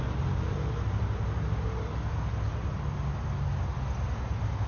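Norfolk Southern diesel locomotives pulling an intermodal container train, their engines giving a steady low rumble.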